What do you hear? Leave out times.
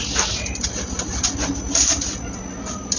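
Cloth rubbing and swishing over a wire-mesh air fryer rack as it is dried by hand, with light knocks of the metal rack.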